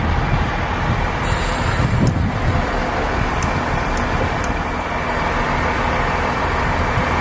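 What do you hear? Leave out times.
Chiltern Railways Class 165 diesel multiple unit moving off along the platform, its underfloor diesel engines running under power.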